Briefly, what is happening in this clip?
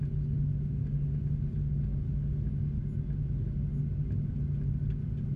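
Boeing 737 jet engines idling, heard inside the passenger cabin as a steady low hum with one constant drone.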